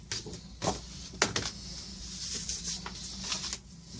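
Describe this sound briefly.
A paper Priority Mail envelope and the cardboard packing inside it being handled and opened: scattered rustles, scrapes and light taps.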